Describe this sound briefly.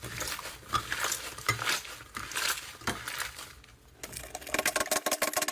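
Crunchy honeycomb slime squeezed between fingers, crackling in separate bursts.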